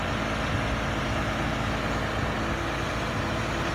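Caterpillar hydraulic excavator's diesel engine running steadily.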